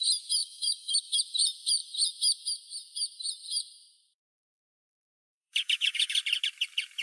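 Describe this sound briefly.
White-winged snowfinch (snow finch) chirping.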